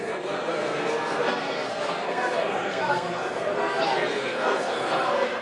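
Many people talking at once: steady, indistinct party chatter with no single voice standing out.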